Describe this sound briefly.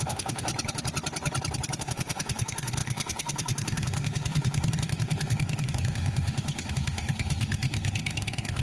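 Landini hot-bulb (testacalda) tractor's single-cylinder two-stroke semi-diesel engine running under load while pulling a plough, with a fast, even beat of exhaust pulses.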